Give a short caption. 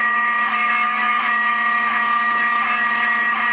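Building fire alarm sounding continuously with a steady, unbroken buzzing tone, set off by smoke from food burning on a stove.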